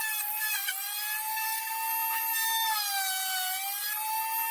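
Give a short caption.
Table-mounted router spinning a bearing-guided edge bit with a high-pitched whine. The pitch sags and recovers over and over as the bit cuts into the wooden edge under load.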